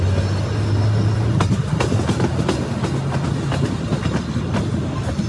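Ride inside a moving vehicle: a steady low engine or motor hum with irregular rattling clicks, and a horn sounding right at the end.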